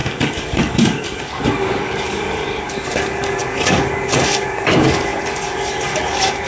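A handful of sharp knocks and bumps against a tractor's sheet-metal bodywork as it is wiped down by hand with a cloth, the loudest about half a second in and again about four and a half seconds in, over a faint steady hum.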